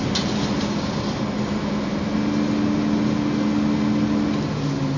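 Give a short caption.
Scania OmniCity city bus heard from inside the passenger cabin while driving: a steady engine and driveline drone whose pitch steps up and down as the bus changes speed.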